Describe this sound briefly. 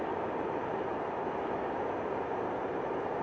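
Electric freight train running on the Gotthard line.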